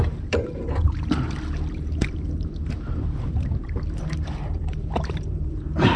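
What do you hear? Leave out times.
Scattered knocks and clicks in a fishing boat as a freshly caught fish and the tackle are handled, with a couple of louder bumps, over a low steady hum.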